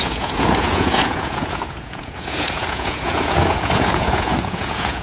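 Fabric rustling and flapping as the Gazelle T4 tent's rain fly is lifted and folded by hand, with a single sharp click about two and a half seconds in.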